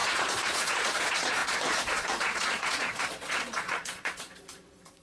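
Audience clapping and applauding, fading out over about four seconds.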